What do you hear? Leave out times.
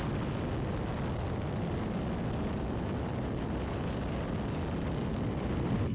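A Boeing Stearman biplane's radial engine and propeller running in flight, heard from the open cockpit with heavy wind rush.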